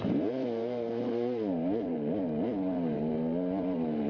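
Dirt bike engine revving hard, heard from on the bike. The pitch climbs about a second in and then rises and falls in quick blips of the throttle as the bike works up a steep dirt hill.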